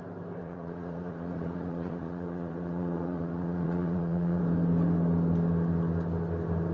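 Steady low machine hum that slowly grows louder.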